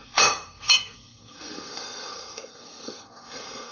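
Two sharp clinks about half a second apart, as a fork and plate are set down, then faint chewing with breathing through the nose around a mouthful of cake.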